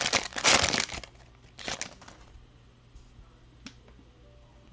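Foil wrapper of a Prizm soccer trading-card pack being torn open and crinkled, loudest in the first second, with a shorter crinkle about two seconds in and a single sharp tick near the end.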